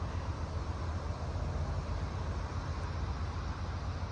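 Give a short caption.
Amtrak GE Genesis diesel-electric locomotive engine running with a steady, deep rumble.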